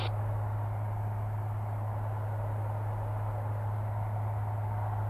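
Steady in-flight cabin drone of a Maule light aircraft's piston engine and propeller, a constant low hum. A brief hiss cuts off about a third of half a second in.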